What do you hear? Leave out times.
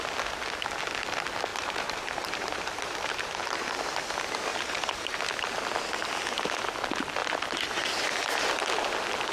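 Light rain: a soft hiss with scattered faint ticks of drops landing at irregular intervals.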